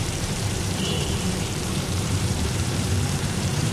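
Pan of cooked broad beans sizzling steadily on the stove.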